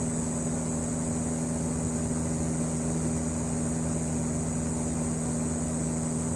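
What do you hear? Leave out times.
Van's RV-7 light aircraft's piston engine and propeller running steadily in a descent, heard inside the cockpit as an even drone. A thin, steady high-pitched whine sits above the engine note.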